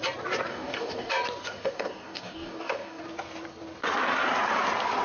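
Sharp metal clinks and knocks of motorcycle frame parts and tools being handled and fitted together. About two-thirds of the way in they give way suddenly to a steady rushing noise.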